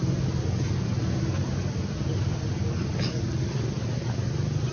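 A steady low rumble, with a brief faint high squeak about three seconds in.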